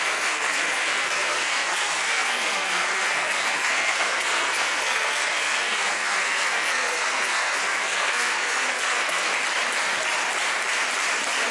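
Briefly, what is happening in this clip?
Audience applauding, a long, dense and steady clapping from a seated crowd.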